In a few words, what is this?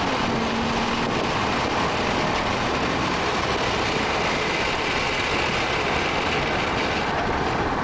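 car engine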